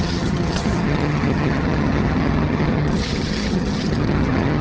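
Steady hum of a ship's engine-room machinery with a constant tone, its deep low rumble dropping away about two seconds in. Brief rustles of plastic trash being handled into the bin come twice.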